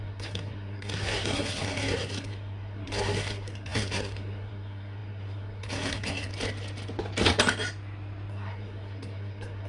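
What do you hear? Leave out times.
Sewing machine stitching in three short runs over a steady low hum, with a sharp click just before.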